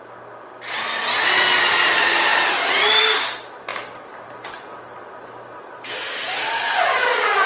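Cordless drill running into a wooden block in two runs of about three seconds each, its motor pitch rising and sagging under load. The second run is the louder one and ends harshest.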